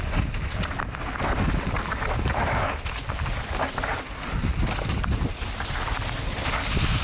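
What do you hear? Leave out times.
Wind buffeting the microphone as a mountain bike rides a dirt singletrack, with a steady rush of tyre and trail noise and frequent short knocks and rattles from the bike over rough ground.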